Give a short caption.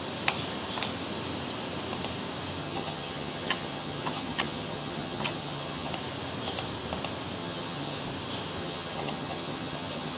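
About twenty sharp clicks of computer use, scattered irregularly and often in quick pairs, over a steady background hiss.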